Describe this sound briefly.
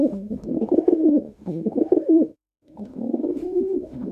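Domestic pigeons cooing continuously, several birds overlapping, with a muffled, low sound.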